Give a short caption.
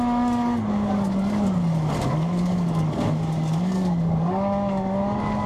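Honda Civic Type R rally car's four-cylinder engine heard from inside the cabin, held at high revs, its pitch dropping and climbing again and again as the driver lifts, brakes and shifts through the bends, over steady road and tyre noise.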